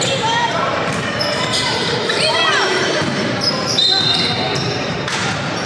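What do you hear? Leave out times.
Live sound of an indoor basketball game: a ball bouncing on the hardwood court among the chatter and calls of players and spectators, echoing in a large gym.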